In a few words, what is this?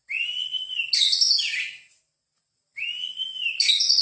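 white-rumped shama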